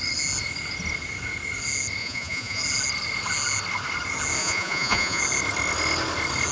Species of insects and toads yet to be identified and documented for Bioscience Research of the vicinity.
Voices are transparent in distinctive immersive fields.
Human Voices and auto engines can be heard far and near.
Field Recording Gear: Soundman OKM with XLR adapters, ZOOM F4 Field Recorder.
Eastern Region, Ghana, 20 August 2021, 21:30